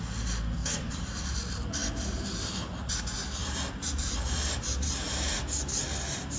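A marker pen's felt tip scratching on paper in a quick string of short strokes, about two a second, as hair strokes are drawn along a beard outline. Faint.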